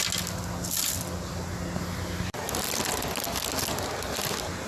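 Dry milled corn grits rustling and crunching in several short bursts as a hand scoops them up and lets them pour back onto the pile.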